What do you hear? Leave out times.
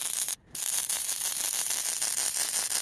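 Electric arc welding on the steel griddle.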